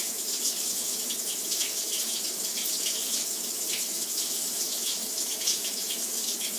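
Mashed ridge gourd paste sizzling in a hot kadai on a high flame as it is stirred with a wooden spatula. The sound is a steady hiss with a few faint scrapes, as the water in the paste cooks off.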